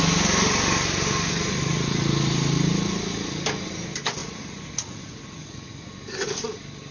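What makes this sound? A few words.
vehicle engine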